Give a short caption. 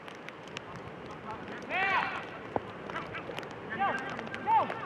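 Players' shouts and calls on an outdoor five-a-side football pitch, several short bursts spread across the stretch. Occasional sharp knocks are heard among them.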